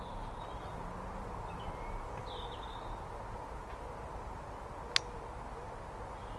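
A single sharp crack about five seconds in, the shot of a BRK Brocock PCP air rifle fired at a squirrel on a feeder; it is by far the loudest sound. Small birds chirp faintly a few times around it.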